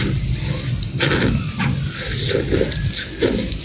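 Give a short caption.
Instant noodles being slurped and chewed: a few soft slurps.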